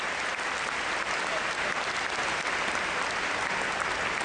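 Audience applauding steadily, the dense clapping of a large crowd greeting an honoree whose name has just been called at a degree ceremony.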